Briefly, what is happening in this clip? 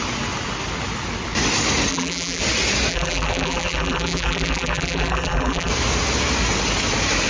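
Steady rain with traffic on a wet street: tyres hiss and swell as cars pass now and then.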